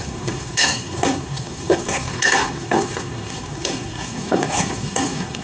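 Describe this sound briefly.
Metal spoon stirring and scraping against a stainless-steel pot, mixing rasam powder into sizzling shallots and tomatoes.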